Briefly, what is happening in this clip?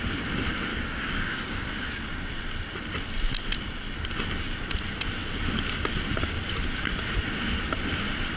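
Wind buffeting an action camera's microphone on a moving bicycle, over a steady low rumble of riding along asphalt.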